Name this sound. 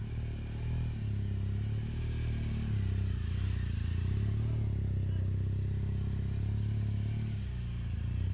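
motorcycle engine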